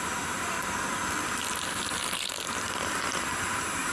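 Asafoetida water poured from a small glass bowl onto dry batter flour and spices: a short splashing trickle about one and a half seconds in, lasting about a second, followed by a few small clicks, over a steady faint hiss.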